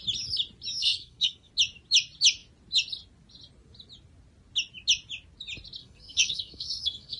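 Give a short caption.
Baby chickens peeping.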